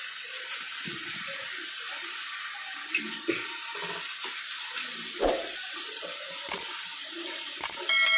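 Prawns sizzling softly in a frying pan, with a few knocks of kitchen utensils. About two-thirds of the way through, a metal kitchen vessel is struck or set down and rings with a clear tone that fades over about a second and a half.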